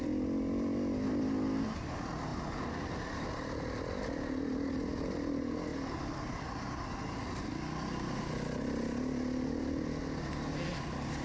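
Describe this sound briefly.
Dirt bike engine ridden along a trail, heard from on the bike.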